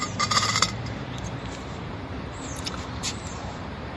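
A glass wine bottle scraping and knocking against the inside of a planter as it is worked in the pot, a brief rattle of small scrapes in the first second. After that only faint background with a few faint high ticks.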